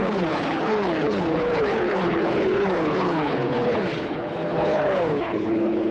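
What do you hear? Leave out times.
A pack of Group C prototype race cars accelerating hard at full throttle, their engines making a dense, loud roar. Several engine notes drop in pitch one after another as cars sweep past.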